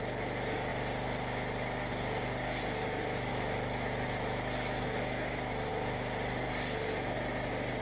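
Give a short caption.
Pressure washer's engine running, its water jet hissing as it blasts a cast-iron Cummins 5.9 engine block.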